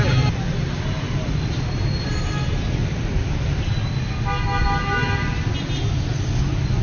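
Busy market-street ambience: a steady rumble of traffic and a crowd's voices, with a vehicle horn sounding for just over a second about four seconds in.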